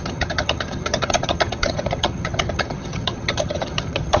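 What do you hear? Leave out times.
Typing on a computer keyboard: quick runs of key presses.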